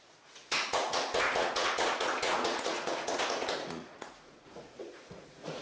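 A small group of people clapping. It starts about a second in and dies away after about four seconds.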